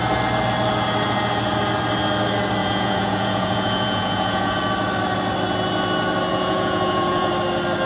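Beko WTK74011W front-loading washing machine on its spin cycle: the drum spinning with a steady hum and a motor whine, some of the whining tones drifting slowly in pitch.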